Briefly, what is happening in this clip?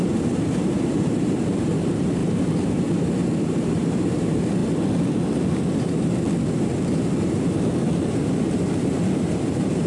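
Steady, even cabin noise inside a jet airliner climbing after takeoff: the engines at climb thrust, heavy in the low end, with a faint steady high whine above it.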